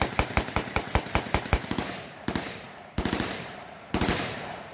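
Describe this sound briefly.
Army rifles firing at pop-up targets on a firing range.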